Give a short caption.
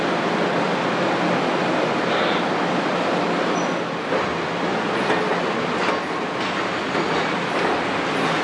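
Amtrak passenger cars rolling along the platform track, their wheels clicking over the rail joints under a steady rumble.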